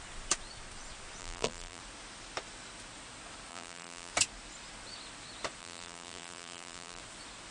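Metal cutlery clinking against a small steel skillet about five times, at irregular intervals, while a pancake is cut, over a steady hiss of rain.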